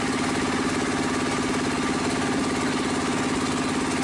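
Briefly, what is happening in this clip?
Table circular saw rig running steadily with a constant, even hum while a long timber plank is ripped lengthwise through it.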